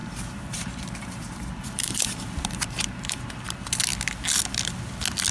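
A foil Pokémon booster pack wrapper being handled, crinkling and crackling in quick sharp bursts that thicken near the end as the top starts to tear.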